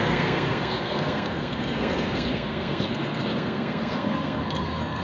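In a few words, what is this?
traffic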